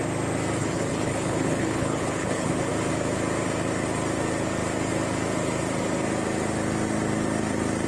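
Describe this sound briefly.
Huter petrol generator's engine running steadily and loudly at close range. It is fully warmed up after about three-quarters of an hour of continuous running.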